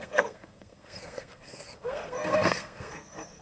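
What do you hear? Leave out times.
Radio-controlled scale rock crawler climbing over rock: its small electric motor and gearbox whir in short bursts as the throttle is worked on and off, with tyres and chassis scraping over the stone.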